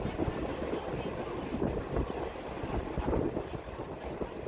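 Passenger train coach rolling along the track, heard at an open window: a steady rumble of wheels on rail mixed with wind rushing over the microphone, and a couple of knocks about two and three seconds in.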